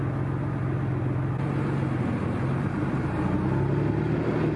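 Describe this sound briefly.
Porsche 964 911 Turbo S2's turbocharged flat-six revving and accelerating, its pitch climbing in repeated rising sweeps and dropping back as it shifts up through the gears. The sound jumps abruptly between runs a few times.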